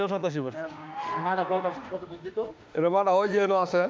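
Black-and-white dairy cows mooing: a short call at the start, a long drawn-out moo about a second in, and another call near the end.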